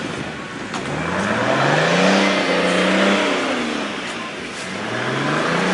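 A vehicle engine revving: the pitch climbs about a second in, holds for a second or so, falls away, then climbs again near the end.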